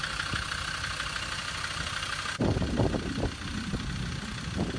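Land Rover Defender Td5's five-cylinder turbodiesel engine running at low revs while positioning a boat trailer on a slipway, with a steady high whine over it. About two and a half seconds in, the whine stops and the low rumble grows louder and rougher.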